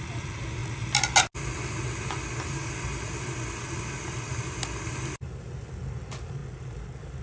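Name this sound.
water pouring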